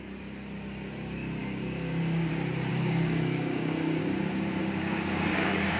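A motor vehicle's engine running steadily, growing louder about two seconds in and then holding.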